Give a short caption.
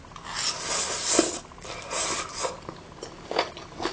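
A mouthful of jellyfish being bitten and chewed, crunchy and gelatinous.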